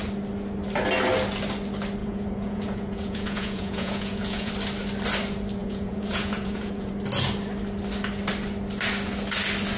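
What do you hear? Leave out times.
Paper and cellophane bouquet wrapping crinkling and rustling as it is handled and unwrapped, with scattered light clicks and knocks of things set down on a granite countertop, over a steady low hum.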